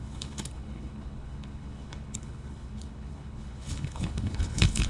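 Thin plastic cookie bag crinkling and rustling as it is handled, in light scattered crackles, then a louder cluster of crinkles and bumps about four seconds in.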